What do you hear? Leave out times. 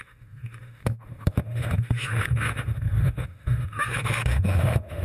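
Wind rumbling on an action camera's microphone, mixed with knocks and scrapes as the camera moves against the steel frame of a bridge.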